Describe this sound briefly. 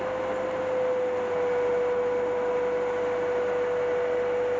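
Belt-driven test rig running steadily: a three-phase electric motor spinning a Mecc Alte 6.5 kVA two-pole generator head at 3000 RPM, with a constant whine over a mechanical hum. The generator is self-excited and lighting a bulb.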